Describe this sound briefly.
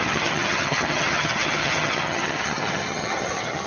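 Molten metal hissing and sizzling inside a hollowed-out watermelon as the wet flesh flashes to steam.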